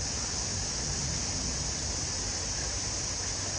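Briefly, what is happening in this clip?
Steady high-pitched buzz of a summer cicada chorus, over a low outdoor rumble.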